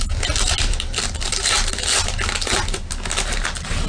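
Foil wrapper of a Panini football card pack being torn open by hand: a run of short rips and crinkles, loudest in the middle.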